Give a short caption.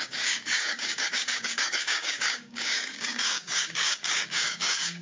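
Sandpaper rubbed quickly back and forth by hand over a painted wall, scraping the paint off. The strokes come in spells: a brief one.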